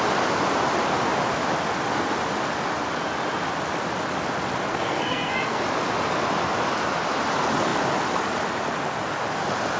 Scheveningen - zout water op Scheveningen